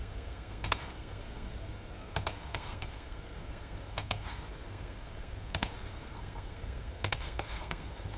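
Scattered sharp clicks of a computer mouse and keyboard as points are picked to draw lines, a click every second or two, some in quick pairs and a run of three near the end, over a faint steady hum.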